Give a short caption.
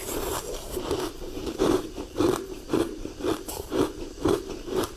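Crunching and chewing of a frozen pink ice slab bitten off in chunks: a dense run of crisp crackles, with a few louder bites standing out.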